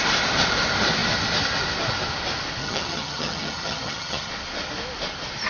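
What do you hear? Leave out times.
Old steam train moving along the track.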